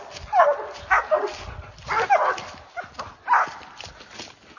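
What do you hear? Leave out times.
Several Airedale terriers barking and yipping rapidly, their barks overlapping in a near-continuous stream: dogs baying at a black bear they have treed.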